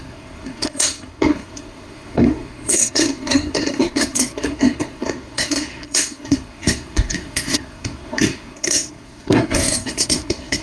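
Steel and friction clutch plates clinking against each other and against the metal drum as they are stacked into an automatic transmission clutch pack. A few clicks at first, then a busy run of irregular sharp clinks from about two and a half seconds in.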